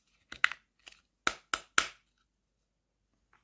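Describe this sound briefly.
Hard plastic toy food pieces clicking and clattering as they are pulled apart and stacked into a toy burger on a plastic tray.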